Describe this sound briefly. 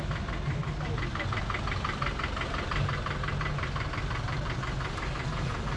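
A steadily running engine with a low hum and a fast, even beat, under crowd voices.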